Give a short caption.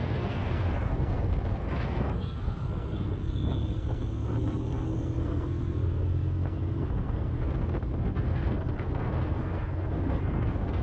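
Motorcycle engine running at highway speed under heavy wind rush on the microphone.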